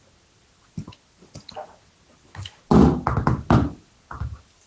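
One sharp knock about three seconds in, followed quickly by a short run of four or five lighter taps; otherwise only faint scattered ticks.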